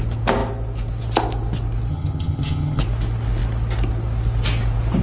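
A few sharp knocks in a small room, the loudest three about a second apart near the start and fainter ones later, over a steady low hum.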